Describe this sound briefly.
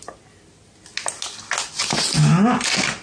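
Thin plastic packet of corn starch crinkling in short crackles as it is tipped and emptied.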